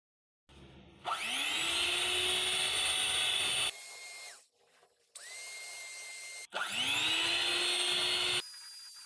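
Scarlett electric hand mixer's motor running with its dough hooks kneading flour into dough in a steel bowl: it whines up to speed twice, each time loud for about two seconds, with quieter running in between and near the end.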